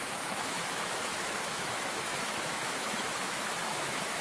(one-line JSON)
{"title": "West Dart River, Wistman's Wood", "date": "2012-09-21 14:43:00", "description": "Recorded in 2012, this is the sound of water flowing along the West Dart River, just west of Wistman's Wood in Devon. Mostly the sound of water but also insects. Recorded on a Zoom H2n", "latitude": "50.58", "longitude": "-3.96", "altitude": "379", "timezone": "Europe/London"}